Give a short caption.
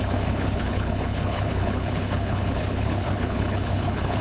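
1990 Jeep Cherokee engine idling steadily: an even low hum with a faint constant tone above it.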